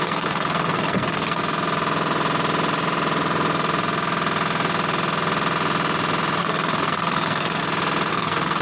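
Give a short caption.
An engine running steadily at constant speed while the EZ-Lift is unloaded, with a steady high whine over the drone.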